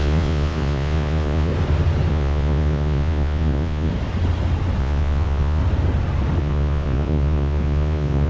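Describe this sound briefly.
Steady wind buffeting a moving camera's microphone, over the constant low rumble of car traffic on a busy city avenue.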